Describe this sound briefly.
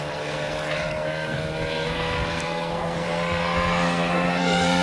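Engine and propeller of a Great Planes Seawind radio-controlled model seaplane running at flying speed.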